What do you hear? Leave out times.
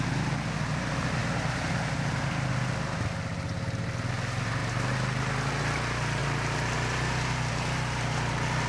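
Garden tractor engine running steadily under load, a low steady hum with a wash of noise over it.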